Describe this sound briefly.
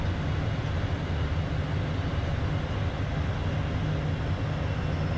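Steady cockpit noise of a Beechcraft Premier 1A twin-turbofan business jet on final approach: engine and airflow sound, an even low drone that does not change.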